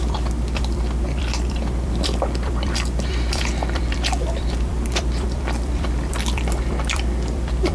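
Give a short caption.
Close-up chewing of oily pan-fried Korean chive pancake (buchimgae), with many small irregular clicks and crunches as it is bitten and chewed.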